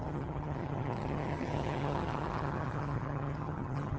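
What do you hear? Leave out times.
Outdoor ambience of wind rushing over the microphone.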